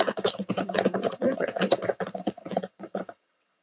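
Fast typing on a computer keyboard: a quick, steady run of key clicks that stops about three seconds in.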